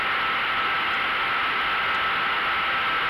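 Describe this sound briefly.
RC model plane's motor and propeller running in flight, heard from a camera on the airframe: a steady high whine over loud rushing airflow, the pitch shifting slightly a couple of times.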